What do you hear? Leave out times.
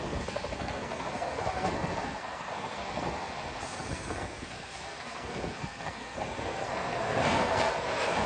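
Express passenger train's coaches passing close by at speed, the wheels beating over the rail joints in a steady clatter.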